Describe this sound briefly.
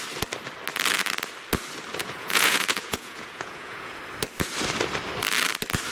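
Artus consumer firework battery (cake) firing.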